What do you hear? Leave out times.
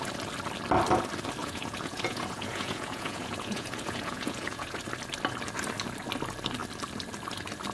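Kofta curry gravy bubbling and simmering in an aluminium pan.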